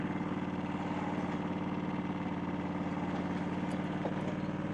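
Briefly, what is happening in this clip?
AS Motor 901 flail mower's engine running steadily at constant speed.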